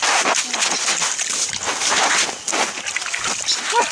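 Splashing and squelching in wet rice-paddy mud and shallow water, in irregular bursts.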